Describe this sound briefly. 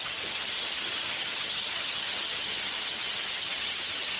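Steady rain falling on a wet concrete patio and lawn: a dense, even hiss that holds unchanged throughout.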